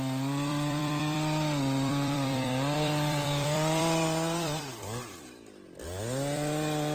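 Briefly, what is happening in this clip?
Husqvarna 395XP two-stroke chainsaw cutting wood.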